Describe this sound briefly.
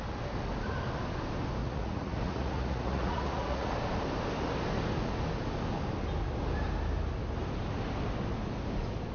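Car driving along a road: steady low rumble of tyre and engine noise at a constant pace.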